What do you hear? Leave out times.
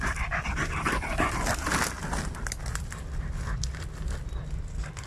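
English Springer Spaniel panting in rhythmic breaths as it pushes through dry brush, with twigs and dead leaves crackling around it.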